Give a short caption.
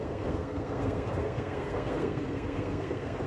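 Passenger coaches of an Indian Railways express train passing at speed on the nearest track. The wheels on the rails make a steady rolling rumble that holds at an even level throughout.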